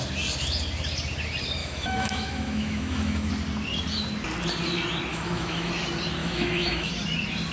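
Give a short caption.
Birds chirping in a rural yard over a steady low hum.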